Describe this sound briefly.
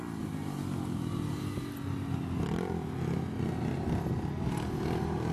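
Off-road quad and side-by-side engines revving, their pitch rising and falling in swells as they run up and down a sand dune.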